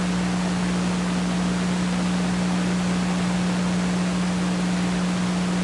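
Steady hiss with a constant low electrical hum, the background noise of an old videotape recording.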